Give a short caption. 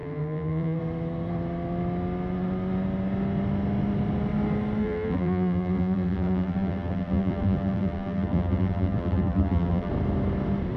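BMW S1000RR inline-four sportbike engine under way.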